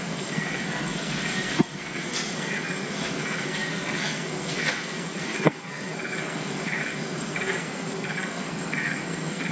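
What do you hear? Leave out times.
Tropical rainforest ambience.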